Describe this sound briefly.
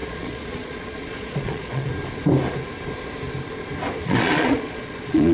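Hands rubbing sticky caramel around the inside of a flan mould.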